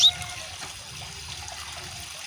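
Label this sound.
canary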